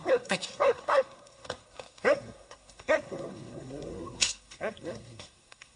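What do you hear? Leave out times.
A dog barking: a quick run of short barks.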